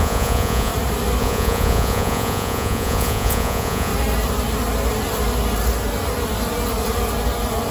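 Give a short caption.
Honeybees buzzing in flight around a hive entrance, a steady overlapping hum of many wings as bees come and go, over a low rumble.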